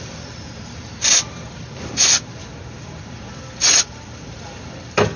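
Three short blasts of aerosol cleaner sprayed into a car's throttle body, each lasting about a quarter second, then a single sharp click about four and a half seconds in.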